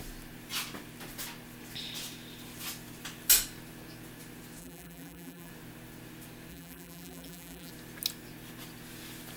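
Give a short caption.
Microwave oven running with a steady low electrical hum.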